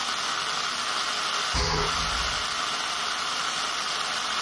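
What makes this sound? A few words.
static noise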